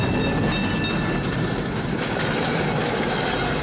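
San Francisco cable car running along its rails, a steady rumble with faint high metallic whines in the first couple of seconds.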